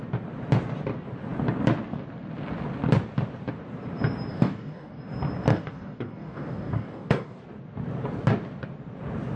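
Fireworks display: a rapid, irregular series of sharp bangs over a steady low rumble, with a faint thin whistle for a couple of seconds near the middle.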